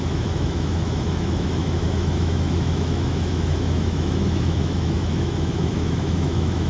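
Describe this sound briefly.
Turboprop airliner's engines and propellers running steadily, heard inside the passenger cabin as a strong low hum over a constant rush of air.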